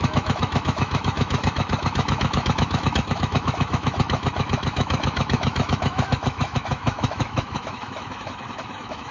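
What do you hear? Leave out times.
Stationary single-cylinder diesel engine, just started by hand crank, running with a steady rapid beat of firing strokes.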